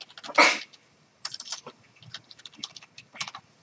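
Typing on a computer keyboard: a run of quick, irregular keystrokes. One brief, louder burst of noise comes about half a second in.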